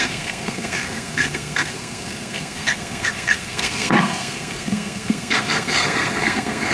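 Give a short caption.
Felt-tip marker drawing on paper.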